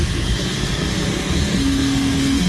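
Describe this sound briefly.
3D printer with an E3D Hemera direct-drive extruder printing.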